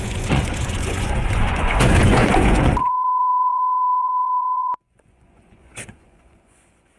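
Dashcam audio of a car at highway speed: steady road and engine noise, then a loud crash with breaking sounds about one and a half seconds in as the car hits a bridge railing. A steady high beep follows for about two seconds and cuts off abruptly, leaving near silence with one faint click.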